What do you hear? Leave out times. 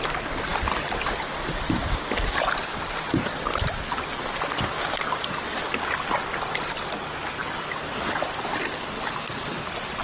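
Kayak paddle strokes and choppy sea water splashing and lapping around the kayak, with many small irregular splashes and drips. A low rumble of wind on the microphone underneath.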